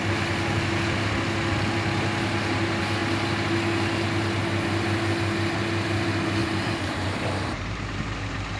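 Diesel engines of a dump truck and an excavator running steadily with a low hum while the truck reverses. About seven and a half seconds in, the sound drops and changes abruptly.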